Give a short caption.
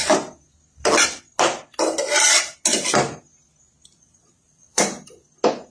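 Metal spoon scraping and clanking against a wide metal pan as chicken, vegetables and peas are stirred.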